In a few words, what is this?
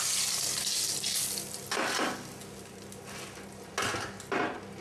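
frying pan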